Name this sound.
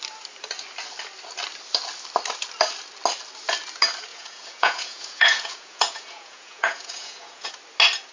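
slow cooker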